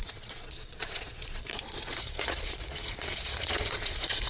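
Small clear plastic bag crinkling in the hands as a strand of glass beads is put back into it: irregular crackles.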